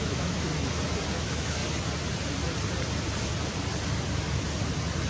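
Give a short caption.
Steady, even hiss with no distinct events or pitched calls.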